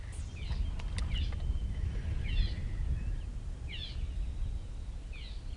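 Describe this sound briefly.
Songbirds calling in short clusters of quick descending notes over a constant low rumble.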